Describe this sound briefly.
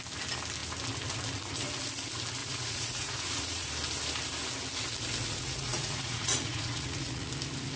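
Chopped carrots and yardlong beans sizzling in hot oil and ghee in a kadai, stirred with a spatula.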